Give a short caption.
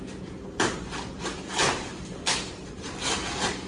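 Roof rack parts and their packaging being handled.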